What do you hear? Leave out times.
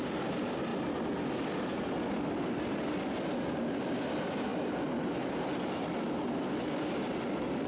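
A class 60 diesel-electric freight locomotive sounds its horn: three short toots.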